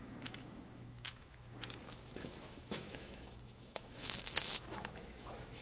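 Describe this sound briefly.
Hand-handling noises as steel hydraulic fittings and a rubber hose are worked into place on a tractor's loader: scattered small metallic clicks and rustles.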